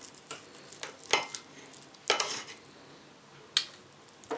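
Knife and fork cutting through a stuffed chicken drumstick on a plate: about five scattered clinks and scrapes of metal cutlery against the plate.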